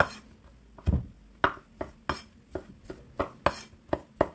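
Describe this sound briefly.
Chef's knife chopping cooked shrimp on a wooden cutting board.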